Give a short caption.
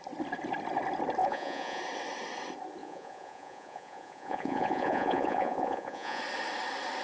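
Scuba diver breathing through a regulator underwater.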